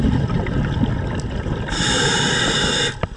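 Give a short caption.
Scuba diver breathing through a regulator underwater.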